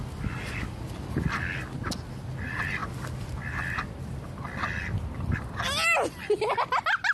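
Ducks quacking: soft calls about once a second, then near the end one loud call followed by a quick run of about six louder quacks.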